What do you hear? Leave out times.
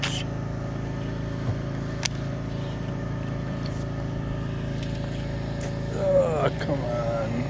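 Steady machine hum of several held tones.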